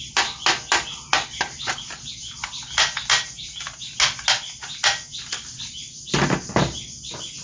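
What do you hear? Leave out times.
Plastic toy guns being handled: irregular sharp clicks and clacks of the plastic parts.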